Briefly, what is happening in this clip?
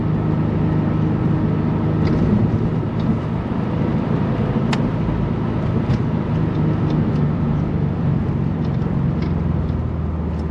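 Turbocharged Scion FR-S's flat-four engine and road noise heard from inside the car while driving.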